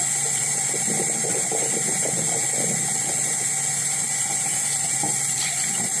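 Bathroom sink tap running in a steady hiss, with small clicks and knocks of handling over it in the first few seconds.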